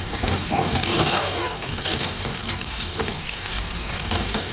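Sliced onion sizzling gently in oil in a frying pan, a steady crackling sizzle: the onion starting to fry for a soffritto.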